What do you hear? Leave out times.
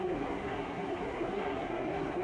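Singapore MRT Circle Line train running between stations, heard inside the carriage: a steady rumble of wheels and running noise with a held hum.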